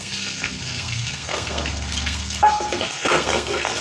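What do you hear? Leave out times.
Chopped green chillies sizzling in hot oil in a metal kadhai.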